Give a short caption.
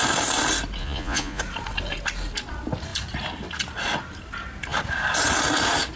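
Close-miked eating of spicy noodle soup.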